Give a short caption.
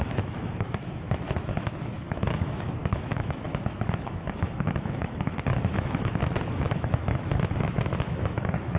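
Aerial fireworks display: a dense, continuous barrage of shell bursts, with rapid bangs and crackling over a low rumble.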